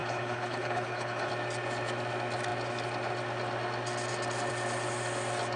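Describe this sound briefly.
Drill press running, spinning a wooden awl handle while 220-grit sandpaper is held against it, a steady motor hum under the rasp of paper on wood.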